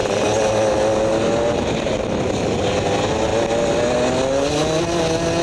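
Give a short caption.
Rotax two-stroke racing kart engine heard from the driver's seat at full race pace.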